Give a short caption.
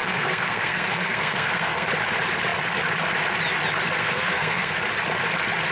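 Mountain headwater stream running over rocks: a steady rush of flowing water.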